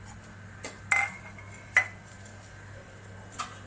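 Stainless-steel kitchen bowls and utensils clinking: four sharp clinks, the loudest two about a second and two seconds in, each with a short metallic ring.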